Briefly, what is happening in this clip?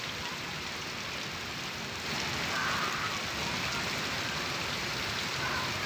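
Heavy rain pouring down steadily on wet ground, a loud, even hiss of water.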